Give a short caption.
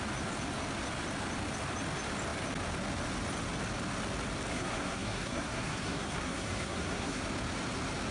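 Electric-motor-driven cotton-opening machines running together, a loud, steady, unbroken machinery noise of spinning drums and gears working cotton.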